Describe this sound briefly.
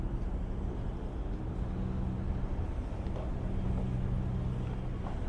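City street traffic: a steady low hum of running engines.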